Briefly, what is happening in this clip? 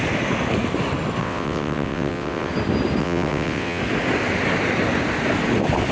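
Busy city street ambience, with road traffic passing now and then, each vehicle rising and fading over a steady background noise.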